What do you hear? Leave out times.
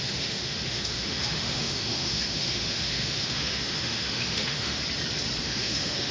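Steady, loud rushing noise of a commercial wok range, its burner and running water mixed together, with a high hiss over it.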